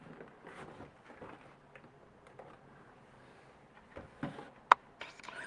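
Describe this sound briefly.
Cardboard box and plastic packaging being handled and opened. Scattered taps and knocks come first.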